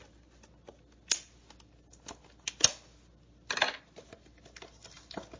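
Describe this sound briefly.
Hands handling a cardboard trading-card blaster box and its packs.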